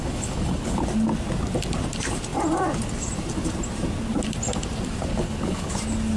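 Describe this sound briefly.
Yorkiepoo puppies playing on wooden deck boards: claws clicking and paws pattering as they scuffle and run.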